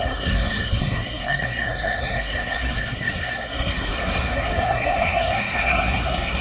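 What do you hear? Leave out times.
Container freight train's flat wagons rolling past at close range, a continuous rumble of wheels on rail with a high, steady squeal over it.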